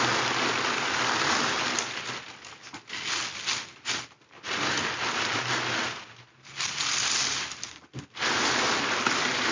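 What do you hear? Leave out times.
Large plastic bag crinkling, with dry white sage leaves and stems rustling, as the plant material is pulled out by hand and packed into a perforated metal still basket. The crinkling runs in long stretches broken by a few short pauses.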